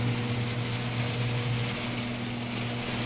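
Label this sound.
garage door opener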